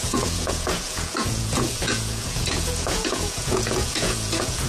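Wooden spatula stirring diced vegetables in a non-stick pot, scraping and knocking against the pan in quick irregular strokes, over the soft sizzle of the simmering soy-sugar sauce.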